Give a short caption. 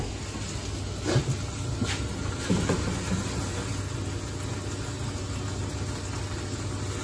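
Canadian bacon searing in a frying pan.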